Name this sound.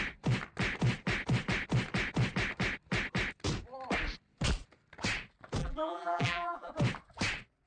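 punches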